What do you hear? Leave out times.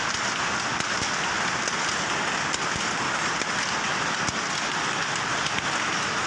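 Powerloom running at full speed while weaving cloth: a loud, steady, dense, rapid mechanical clatter that goes on without a break.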